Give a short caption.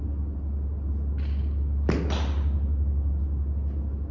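Golf iron striking range balls off a hitting mat: sharp cracks, three loud ones and one fainter, the last a quick double. A steady low hum runs underneath.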